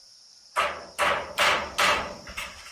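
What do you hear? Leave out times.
Hammer nailing corrugated iron roofing sheets onto a timber roof frame.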